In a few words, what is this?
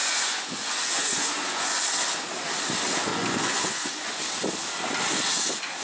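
steam locomotive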